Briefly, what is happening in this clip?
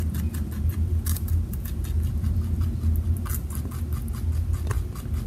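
Lop-eared rabbit chewing carrot greens: a fast run of small, crisp crunching clicks, with a few sharper snaps along the way.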